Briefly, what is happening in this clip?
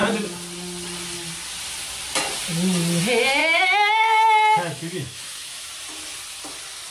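Food sizzling as it fries in a steel wok, stirred with a metal ladle, with a few light clicks of the ladle.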